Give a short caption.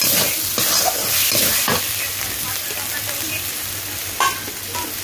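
Metal spatula stirring and scraping tomato-and-spice masala frying in oil in a metal kadai, over a steady sizzle.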